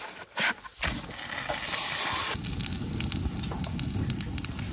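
Wood and charcoal-briquette fire burning in a small stainless-steel fire pit, crackling with a steady hiss and frequent small pops. It takes over after about a second and a half of fuel being laid in, broken by two sharp clicks.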